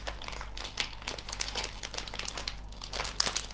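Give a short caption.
Clear plastic bag crinkling as it is handled and opened, a dense irregular run of small crackles.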